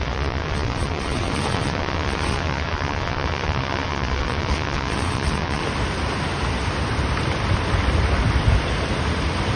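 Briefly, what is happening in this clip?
Heavy rain pouring in a steady hiss, driven by strong wind.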